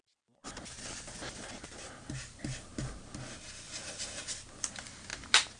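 Foam blending brush scrubbing dye ink through a plastic stencil onto cardstock: a steady scratchy rubbing, with a few soft taps in the middle. After a moment of dead silence at the start, it ends with two sharp clicks near the end.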